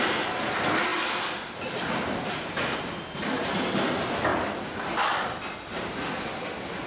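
Construction-site din around aluminium wall formwork, with irregular metallic knocks and clanks as the formwork and a window subframe are worked on.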